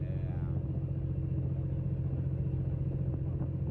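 A motor boat's engine running steadily under way: a constant low hum with no change in speed.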